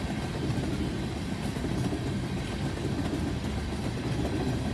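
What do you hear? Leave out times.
Empty coal hopper cars of a freight train rolling past, a steady rumble of steel wheels on the rails.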